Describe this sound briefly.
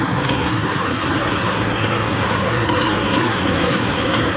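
A moving road vehicle heard from inside its cabin: a steady engine hum over road and wind noise.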